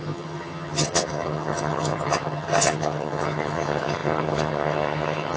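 A few sharp metallic clicks from a T8 T-handle wrench being fitted to and worked on the small bolts of a scooter's oil-strainer cover, over a steady low hum.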